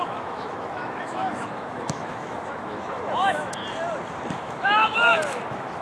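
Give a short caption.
Players shouting and calling out on an outdoor soccer pitch during open play.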